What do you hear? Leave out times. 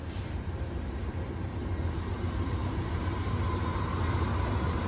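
Amtrak Superliner bi-level passenger cars rolling slowly past on departure: a steady low rumble of wheels on rail.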